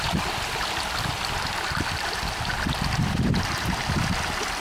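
Shallow creek trickling and babbling over gravel and stones in a steady wash, with irregular low rumbles on the microphone, the strongest about three and a half seconds in.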